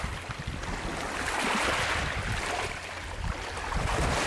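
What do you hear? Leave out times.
Small Baltic Sea waves breaking and washing up a pebble beach.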